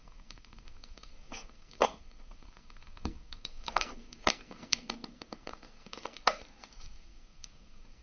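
Clear PVA slime glue squeezed from a plastic bottle in a thin stream into a plastic tub: scattered soft clicks and crackles, about eight of them spread irregularly through the middle of the stretch, over a low steady background.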